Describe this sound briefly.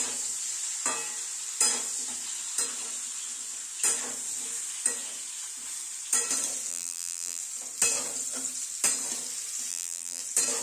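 Pieces of sun-dried raw mango frying in oil in a steel wok, a steady sizzle.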